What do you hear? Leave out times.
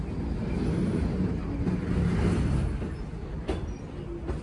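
New York City subway train rolling past close by, its wheels clacking over rail joints in a steady rhythm.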